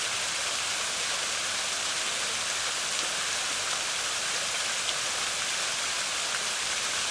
Auditorium, Lyon, France - Fountain - Fontaine
Tech Note : Sony PCM-M10 internal microphones.